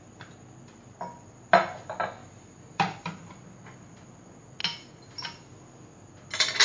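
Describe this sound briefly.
Glass bottles clinking and knocking against each other and a ceramic plate as they are handled and set down: a series of short sharp clinks.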